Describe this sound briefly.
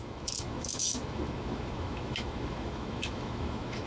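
Hand ratchet and socket working a 10 mm bolt loose in an engine bay: scattered sharp clicks and a few short ratcheting runs, irregularly spaced.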